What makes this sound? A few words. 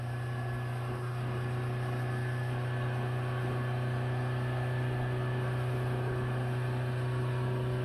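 boat engine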